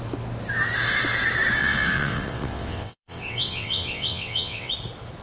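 A long wavering animal call lasting about a second and a half. After a brief break in the sound comes a quick series of five short, high calls.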